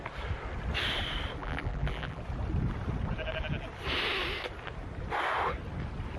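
Sheep bleating a few times, heard over wind rumbling on the microphone.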